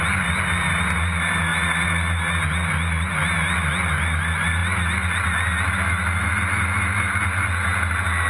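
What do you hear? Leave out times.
Small multirotor drone's electric motors and propellers heard up close from its onboard camera: a steady whine whose pitch wavers up and down as the motors adjust, over a low hum.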